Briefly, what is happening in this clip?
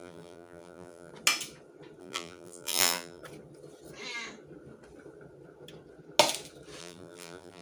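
Raw pork pieces being handled and moved between a plastic tub and a metal bowl, with scattered clinks and knocks of the bowl.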